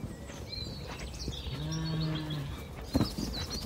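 A Zwartbles sheep bleating once, a single low, steady bleat about two seconds in. Small birds chirp faintly throughout.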